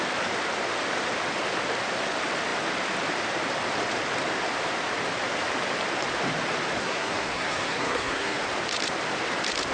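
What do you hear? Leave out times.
Steady rushing of a stream.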